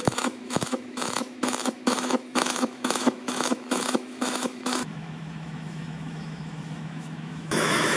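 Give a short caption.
Stick arc welding on steel.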